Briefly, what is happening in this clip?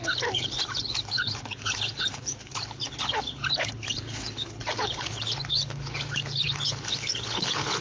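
A flock of young grey francolins (teetar) keeps up a constant stream of short, high chirping calls as they feed, over a faint low steady hum.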